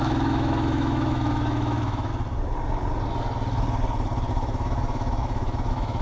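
Motorcycle engine running under way. The steady engine note changes about one and a half seconds in and turns more uneven after that.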